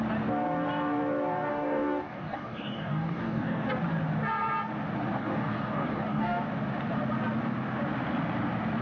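Traffic noise with car horns: one long honk about half a second in, lasting nearly two seconds, then shorter honks around three and five seconds in.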